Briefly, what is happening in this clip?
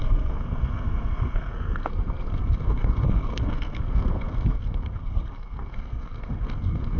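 Mountain bike rolling fast down a rough trail: steady wind rumble on the bike-mounted camera's microphone, with the frame and parts knocking and rattling over rocks and bumps.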